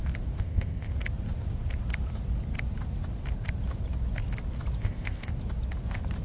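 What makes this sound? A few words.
clicks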